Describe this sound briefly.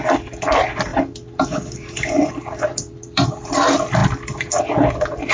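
A spoon stirring a wine-and-broth sauce in a pot: irregular sloshing of the liquid and short scrapes across the pot's bottom, working up the flour and browned bits stuck there.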